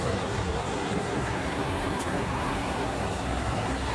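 Steady road traffic noise on a busy city street, an even rumble and hiss of passing cars and buses.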